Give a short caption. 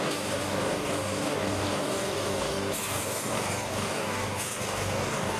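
Small single-cylinder petrol engine running steadily at working speed, driving the cutter of a grass chopper as stalks of elephant grass are fed in and chopped.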